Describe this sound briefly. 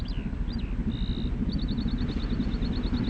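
Steam locomotive 46233 Duchess of Sutherland, an LMS Princess Coronation class Pacific, running light with its support coach: a steady low rumble that grows louder as it approaches. A small bird chirps over it.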